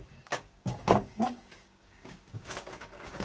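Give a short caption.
Kitchen handling noises: a few separate clicks and knocks.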